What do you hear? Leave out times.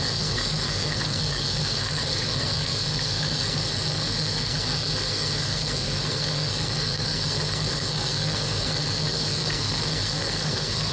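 Microlight aircraft's engine and propeller running steadily in flight, heard loud and constant from on board, with a steady high-pitched whine over the low drone.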